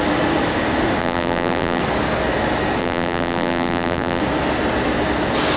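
Steady industrial plant noise from chemical-process machinery and ventilation: a continuous hiss and hum with a few faint steady tones. The hiss brightens a little near the end.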